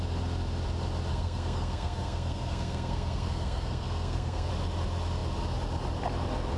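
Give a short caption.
Steady drone of a skydiving jump plane's propeller engine, heard from inside the cabin.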